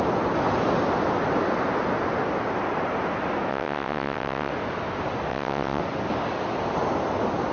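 Ocean waves washing on the shore: a steady rush of surf, easing a little in the middle and building again near the end.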